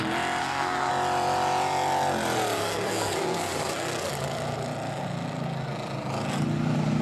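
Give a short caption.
Mud trucks' engines revving hard as they drive through a mud pit, the pitch climbing, holding and dropping off several times as the vehicles accelerate and ease off.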